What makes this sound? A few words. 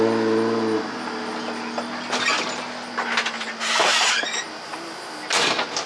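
engine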